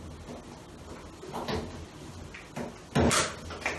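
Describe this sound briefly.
Wet slaps and knocks as pink Angel Delight and cake batter are scooped from a bowl and smeared over the head and body.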